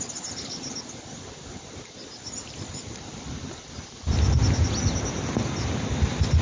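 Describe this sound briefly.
Open countryside ambience: birds chirping and calling now and then over a steady high insect buzz.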